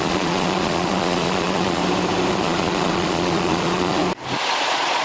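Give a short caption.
Fire truck's engine and pump running steadily, a constant hum under a broad hiss.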